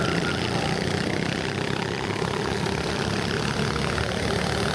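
Small go-kart engines running steadily at speed on a kart track.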